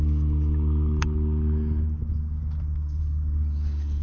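A steady low motor drone, like an engine running at a constant speed, with a single sharp click about a second in.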